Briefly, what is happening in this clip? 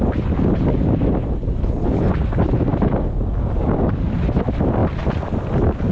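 Wind rushing over a helmet-mounted camera's microphone on a fast downhill mountain-bike run, mixed with tyres crunching over a dirt trail and the bike rattling.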